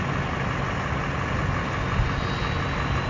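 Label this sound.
RC car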